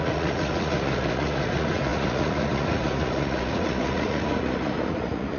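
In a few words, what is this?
diesel locomotive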